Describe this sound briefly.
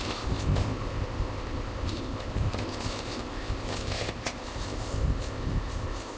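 A steady fan-like whoosh with a low rumble, overlaid by scattered clicks and rustles as packaging and a charger are handled on a table.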